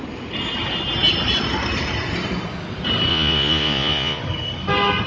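Street traffic noise with vehicle engines running, and a short vehicle horn near the end.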